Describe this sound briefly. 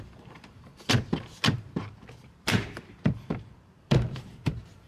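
Mercedes W205 rear door trim panel being knocked and pressed back onto the door by hand: a long series of sharp thunks in several clusters.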